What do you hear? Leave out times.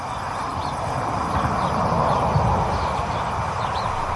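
Car driving along, its road noise swelling and easing off.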